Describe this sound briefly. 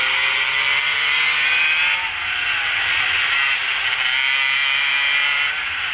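Mini moto engine buzzing, its pitch rising and falling again and again as the bike speeds up and slows for the corners, over a steady hiss.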